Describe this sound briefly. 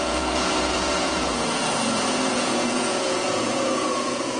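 Variable-speed wood lathe running with no load, its motor whine near top speed.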